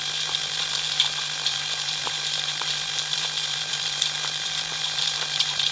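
Underwater crackling heard below the surface over a rocky reef: a steady fizz of countless tiny clicks, typical of snapping shrimp. A faint steady low hum runs beneath it.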